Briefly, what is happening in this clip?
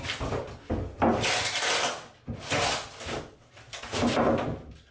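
Fiberglass shower pan being lifted and tipped up out of the stall, scraping and knocking against the walls and floor in a string of irregular bursts.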